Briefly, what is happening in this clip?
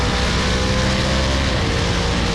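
Twin-turbo Ford Mustang's 5.0 Coyote V8 idling with a steady low rumble at the starting line.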